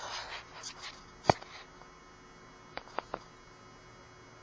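Scattered handling noises: a short rustle at the start, a sharp knock about one and a half seconds in, then three small clicks close together around three seconds, over a faint steady hum.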